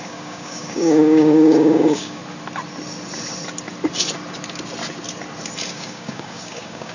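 Three-week-old West Highland White Terrier puppy giving a short, high-pitched growl about half a second in, lasting just over a second. The rest is faint rustling and small clicks.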